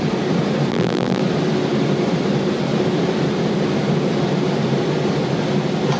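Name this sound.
torch, hammer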